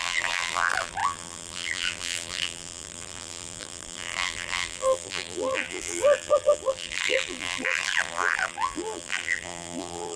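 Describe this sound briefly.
Rainforest ambience: birds chirping over a steady, high insect drone.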